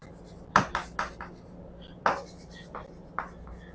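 Chalk writing on a chalkboard: short separate strokes in uneven groups with pauses between them, faint.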